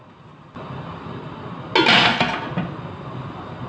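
Aluminium lid set down on an aluminium cooking pot: one brief metallic clatter about two seconds in, with a lighter second touch just after, dying away quickly.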